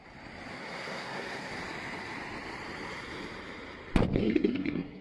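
Ground firework fountain (a 'Ganga Jamuna' cracker) hissing steadily as it sprays sparks. About four seconds in comes a sudden loud bang, the loudest sound here, followed by about a second of crackling before it dies out.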